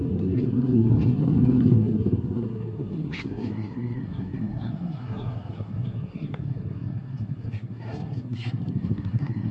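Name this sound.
engine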